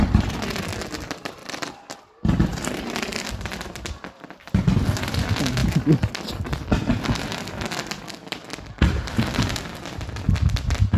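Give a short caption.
Fireworks display.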